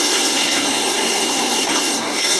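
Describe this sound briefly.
Bandsaw running steadily while its blade cuts the curved edges of a carved hardwood chair back.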